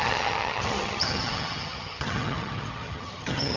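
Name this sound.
basketball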